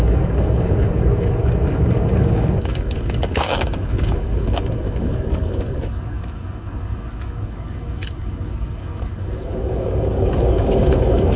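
Steady low rumble of an Amtrak Superliner car on the moving California Zephyr, heard from inside the car. A sharp click stands out a few seconds in, with a fainter tick later.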